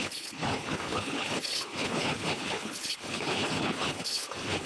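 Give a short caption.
Paper cup forming machine running at a steady working cycle.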